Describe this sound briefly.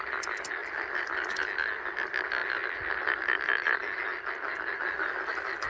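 Dense chorus of many frogs croaking at once.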